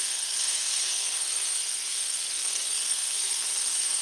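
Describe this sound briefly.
Heat gun blowing steadily: an airy hiss with a faint high whine.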